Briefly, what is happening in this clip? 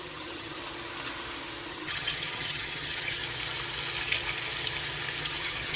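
Shrimp sizzling in a stainless-steel frying pan while a wooden spoon stirs them, with scattered sharp knocks of the spoon against the pan.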